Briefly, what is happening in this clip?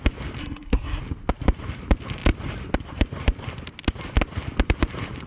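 A 100-shot air-bomb-style firework cake firing.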